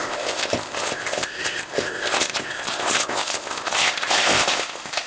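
Dry twigs, branches and leaf litter crackling and snapping as someone pushes on foot through dead woodland undergrowth, with the loudest burst of snapping about four seconds in.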